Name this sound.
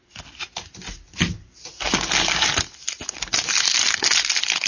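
foil wrapper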